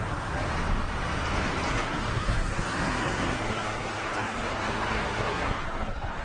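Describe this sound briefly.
Road traffic going by in a steady wash of vehicle noise.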